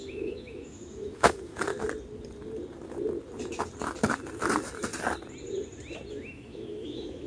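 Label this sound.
woodpecker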